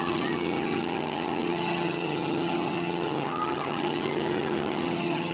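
Mahindra 585 DI tractor's diesel engine running hard under a heavy pulling load. Its engine speed sags briefly about one and a half seconds in and again near the end.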